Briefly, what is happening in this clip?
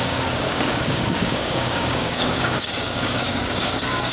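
Caterpillar 330D hydraulic excavator working a demolition job: its Cat C9 diesel engine running steadily under load while the grab tears into the house, with debris clattering and clinking in bursts.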